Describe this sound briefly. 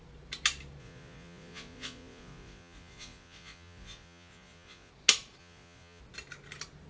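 Scattered metal clinks and taps as a wrench and a gas water heater's removed burner assembly are handled.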